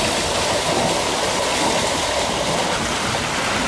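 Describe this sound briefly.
Wind and rushing water on a sailing yacht moving fast under sail: a steady, full hiss.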